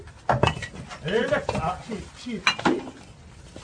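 Fired bricks being handled and set by hand at speed, giving a few sharp clinks and knocks: a pair about half a second in and another pair near three seconds. Voices are heard between them.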